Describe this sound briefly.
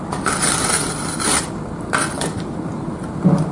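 Metal tongs gripping and shifting lumps of Oga binchotan charcoal inside foil-wrapped chimney starters: hard pieces clink against each other and against the tongs and metal, in irregular single clinks and short clattering runs.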